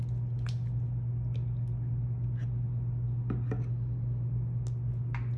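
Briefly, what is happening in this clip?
Slime being squeezed and kneaded by hand: scattered wet squishes and small clicks and pops.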